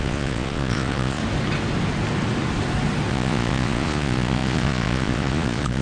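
Steady rain: an even hiss over a low rumble, with a few faint ticks.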